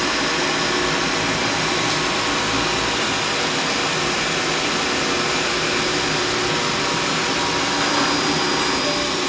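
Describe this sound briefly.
Robot vacuum cleaner running with a steady whir of its suction motor and brushes.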